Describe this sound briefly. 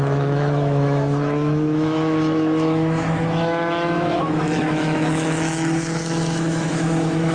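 Several stock cars racing on a dirt oval. The engines run continuously, their pitch rising and falling over and over as the cars accelerate and back off through the laps.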